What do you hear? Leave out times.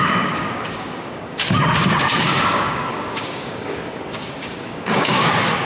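Kendo fencers' kiai shouts, three of them, each opening with a sharp hit and ringing on in a large hall as it fades. The hits are bamboo shinai strikes and stamping attack steps.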